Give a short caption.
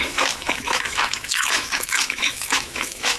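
Close-miked mouth sounds of someone chewing a mouthful of bread roll.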